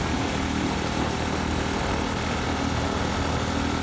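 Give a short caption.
Motorcycle engine running under way.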